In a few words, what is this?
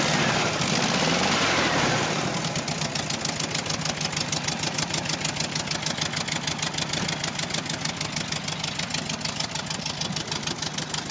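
car engine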